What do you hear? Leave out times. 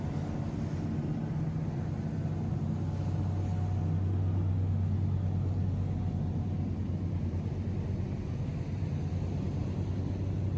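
A lobster boat's engine running steadily underway, a deep constant drone, over the rushing wash of water along the hull and wake.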